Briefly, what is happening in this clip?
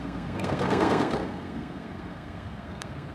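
Usha Wonder Stitch electric sewing machine stitching in three short runs, its speed set by pressure on the foot pedal. Each run is a fast, even rattle of the needle going up and down.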